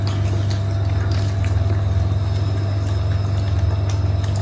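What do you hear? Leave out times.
Baby macaques eating dragon fruit.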